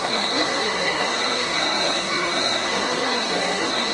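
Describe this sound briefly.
Kawashima screw-type compost turner running: a steady mechanical whir with a high whine from the machine's drive as its carriage and twin auger screws operate.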